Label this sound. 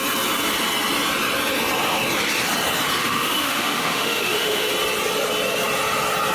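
vacuum cleaner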